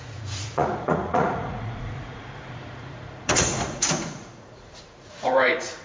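Apartment front door being opened: three quick sharp clicks about a second in, then a louder clatter of the lock and latch at about three and a half seconds and another half a second later as the door swings open. A short rising-and-falling vocal exclamation comes just before the end.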